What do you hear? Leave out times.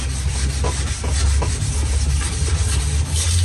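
Hand wet-sanding of glazing putty (masilla) on a car fender with a rubber sanding block and 320-grit 3M sandpaper, water trickling over the panel: a steady back-and-forth rubbing, over a low steady hum. The putty is being smoothed flat, not stripped off, until nothing can be felt under the hand.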